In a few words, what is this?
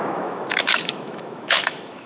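rifle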